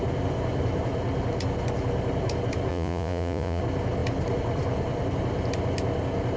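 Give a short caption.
Volvo semi truck's diesel engine idling steadily at low idle, about 600 rpm, heard from inside the cab, with a few faint clicks scattered through it.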